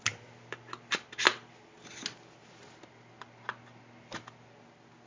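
Screwdrivers being slotted into their holder rack: a few scattered light clicks and knocks as the handles and shafts meet the holder, the loudest about a second in.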